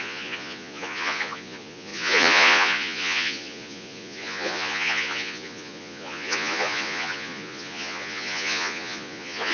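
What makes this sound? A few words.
water splashing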